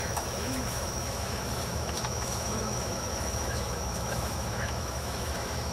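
Insects droning steadily at one high pitch, over a low rumble on the microphone.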